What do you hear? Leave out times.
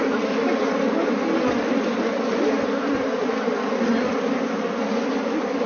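Honeybees buzzing in a mass at the opening of a wild colony's nest in a brick wall, heard close up: a loud, steady, unbroken hum.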